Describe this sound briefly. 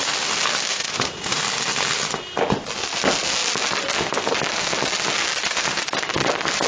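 Consumer fireworks going off in quick succession: launches hissing upward and a dense run of crackles, pops and bangs.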